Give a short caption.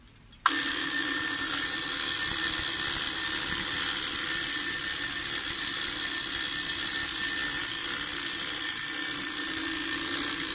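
Kaiser vintage twin-bell alarm clock's alarm going off.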